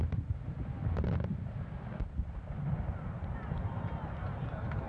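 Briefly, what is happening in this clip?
Daytime aerial fireworks going off.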